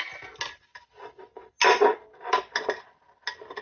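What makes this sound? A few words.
kitchen utensils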